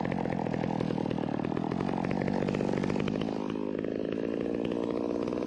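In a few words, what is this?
chainsaw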